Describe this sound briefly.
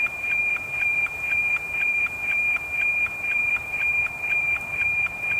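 NOAA 19 weather satellite's APT image signal, received with an RTL-SDR and FM-demodulated.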